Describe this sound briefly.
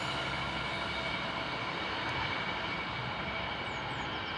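Yellow diesel service railcar running by on the main line.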